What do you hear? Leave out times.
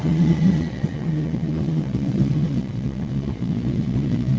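A train running through the station: a steady low rumble with faint, thin whining tones above it.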